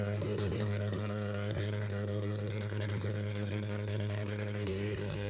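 Modified garden pulling tractor's engine running steadily, its pitch shifting slightly about four and a half seconds in.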